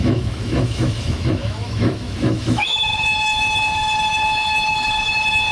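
Narrow-gauge steam locomotive working with a regular chuff, about two to three beats a second. About two and a half seconds in, its steam whistle starts abruptly and is held as one long, steady, multi-tone blast.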